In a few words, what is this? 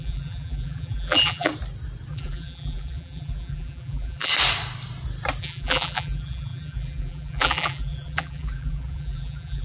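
homemade gun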